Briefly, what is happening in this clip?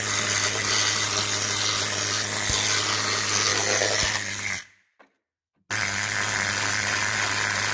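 Kobe needle scaler hammering rust and scale off a Jeep's rusty steel chassis rail, a loud, steady, rapid buzz.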